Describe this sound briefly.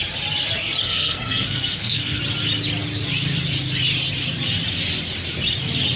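A shop full of caged budgerigars and parakeets chirping and chattering together in a dense, steady twittering.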